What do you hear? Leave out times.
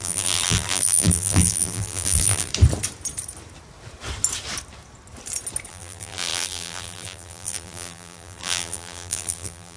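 A dog's collar tags jangling as it shakes and chews a plush toy, in four or so loud bursts with quieter gaps of small clinks between.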